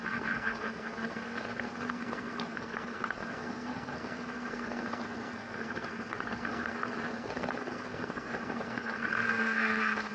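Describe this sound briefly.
Onboard sound of a motor trike at road speed: the engine runs steadily under a constant rush and crackle of wind on the handlebar-mounted camera's microphone.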